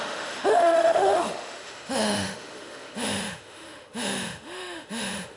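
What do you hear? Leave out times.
A woman's voice in strain: a loud, drawn-out wailing cry.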